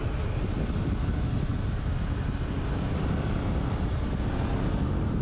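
Motorcycle on the move: steady wind rush over the microphone, with the Yamaha Ténéré 700's engine and road noise underneath.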